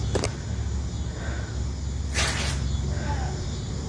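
Handling noise from a handheld phone while it is moved: a sharp click about half a second in, then a brief hissing rustle a little past halfway, over a low steady hum.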